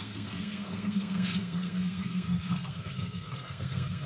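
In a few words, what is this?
running water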